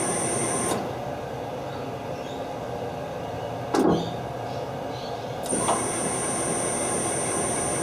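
High-pitched electrical whine of the VFD-driven lathe motor cuts out about a second in as the headstock cover is lifted, opening the safety interlock. The metal cover drops shut with a single sharp knock about four seconds in. After a lighter clunk the whine comes back near six seconds.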